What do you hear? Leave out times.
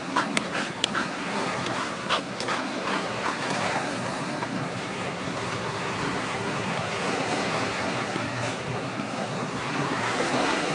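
Steady rushing of surf and wind.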